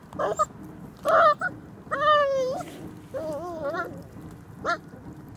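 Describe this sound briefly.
Puppy whining: about six short, high, wavering whines.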